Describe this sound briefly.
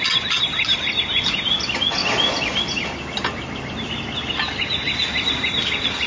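A bird singing long runs of quick falling chirps.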